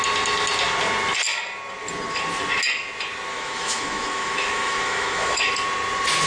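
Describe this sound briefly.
Stainless steel parts of a tubular centrifuge clinking and knocking as they are handled and fitted together by hand: a handful of sharp metal clinks.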